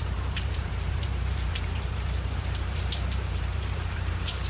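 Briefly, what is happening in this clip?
Freezing rain pattering on ice-glazed pine and shrub foliage, with many scattered sharp ticks of single drops, over a steady low rumble.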